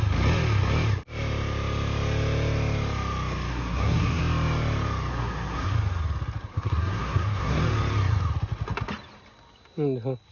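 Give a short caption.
KTM Duke 250 single-cylinder engine running as the bike is ridden over rough ground, its revs rising and falling, with a few abrupt breaks.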